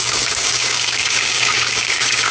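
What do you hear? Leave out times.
Hot olive oil sizzling as parmesan-breaded zucchini rounds are slid into it to shallow-fry.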